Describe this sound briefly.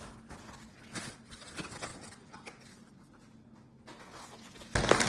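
A padded plastic mailer and bubble wrap being torn and crinkled by hand.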